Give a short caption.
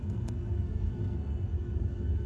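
Cabin noise of a Boeing 737 taxiing on the ground: a steady low rumble with the jet engines' even hum at idle, heard through the fuselage.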